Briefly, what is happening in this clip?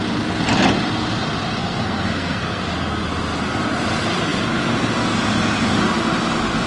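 Komatsu PC220 excavator's diesel engine running steadily under load as the machine swings and dumps dirt.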